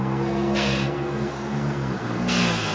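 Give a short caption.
Exhaust of a 2013 Ford F-150 with its 3.5-litre twin-turbo EcoBoost V6 and resonator deleted, the electric exhaust cutout open, as it drives by accelerating; the exhaust note steps in pitch through the shifts.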